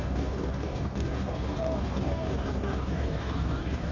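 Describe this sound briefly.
Car engines running with a steady low rumble under crowd chatter.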